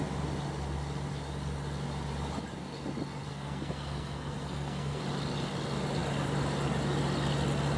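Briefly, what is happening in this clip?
Rajdhani Express passenger coaches speeding past close by: a loud rush of wheels on rail with clattering over the joints.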